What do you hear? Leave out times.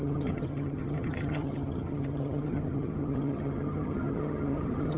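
Car driving on a paved road, heard from inside the cabin: a steady low rumble of engine and tyre road noise.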